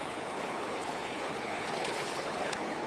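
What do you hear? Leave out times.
A steady rushing noise, even and without any pitch.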